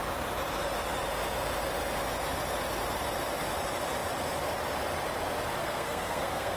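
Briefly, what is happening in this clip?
Steady rush of airflow and engine noise inside a Boeing 747-400's flight deck in flight.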